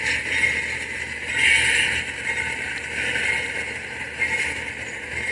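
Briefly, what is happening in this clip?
Freight train of double-stack container cars rolling past, a steady rumble and hiss of steel wheels on rail that grows gradually quieter.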